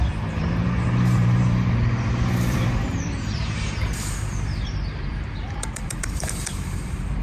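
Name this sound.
traffic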